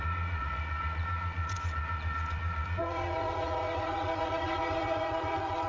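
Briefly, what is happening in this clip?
Two GE AC4400CW diesel-electric locomotives pass close by with a throbbing engine rumble and a steady high whine.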